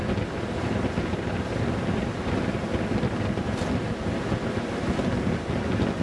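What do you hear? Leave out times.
Wind rushing over the microphone at cruising speed on a Honda Gold Wing 1800, with the steady drone of its flat-six engine underneath.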